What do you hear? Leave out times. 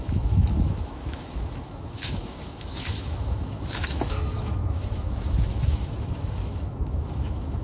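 Dry, dead plant stems and leaves being pulled and gathered by hand: irregular rustling, crackling and occasional sharp snaps and clicks.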